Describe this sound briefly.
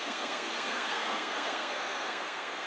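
Ocean surf breaking on a beach: two waves wash in.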